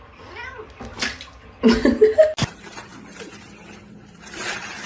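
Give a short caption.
A domestic cat meowing and yowling in a few short wavering calls.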